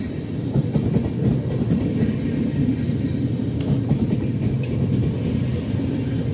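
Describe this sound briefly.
Trenitalia Vivalto double-deck regional train pulling in along the platform, its wheels rumbling loudly on the rails.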